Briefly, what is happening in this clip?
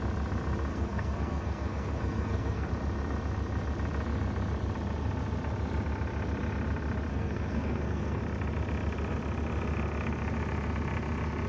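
Passenger riverboat's engine running steadily: a low, even drone with a fine regular pulse.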